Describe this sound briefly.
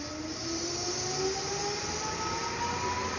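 Seibu 2000 series electric train pulling away from a station: its traction motors whine in several tones that rise steadily in pitch as it accelerates, over a growing rumble of wheels on rail.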